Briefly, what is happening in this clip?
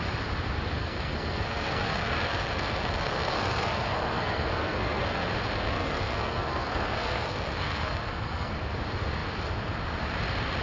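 RS-25 liquid-hydrogen/liquid-oxygen rocket engine firing in a long-duration hot-fire test: a continuous loud rushing noise, steady.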